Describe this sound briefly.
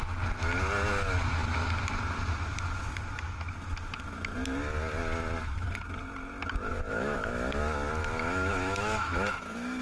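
Enduro dirt bike engine revving up and down while riding over rough ground, heard from the rider's helmet camera.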